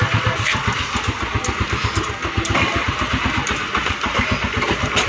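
Honda CD 70's small single-cylinder four-stroke engine idling with a quick, even putter, and a few light clicks on top.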